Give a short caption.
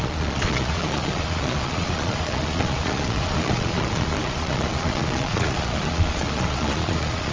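Steady rain falling on a tent.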